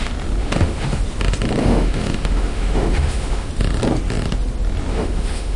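Hands rubbing and pressing over a cotton shirt on a person's back during hands-on back work, making repeated short rustles about every half second.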